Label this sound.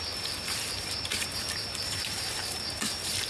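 mud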